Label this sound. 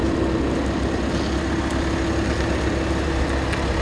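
pickup truck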